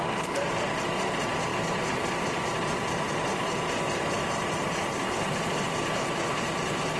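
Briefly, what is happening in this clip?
Ormac shoemaking machine running with a steady mechanical hum.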